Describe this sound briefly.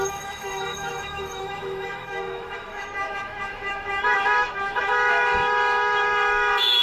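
Car horns honking as a line of cars drives slowly past, several long-held horns at different pitches sounding together over the engines and tyres.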